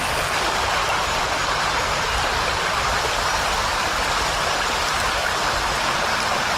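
Steady rush of a shallow creek running over rocks.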